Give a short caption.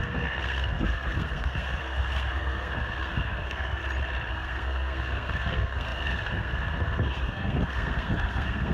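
Allis-Chalmers 6080 tractor's diesel engine running steadily under load, pulling a moldboard plow through the soil, with wind buffeting the microphone.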